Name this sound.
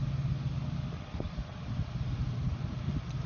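puppy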